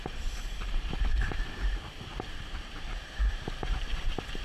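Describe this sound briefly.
Mountain bike rolling along a dirt singletrack: sharp, irregular clicks and rattles from the bike over bumps, with wind buffeting the microphone in low gusts.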